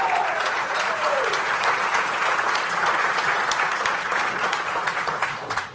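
Audience applauding, many people clapping at once; the applause dies away near the end.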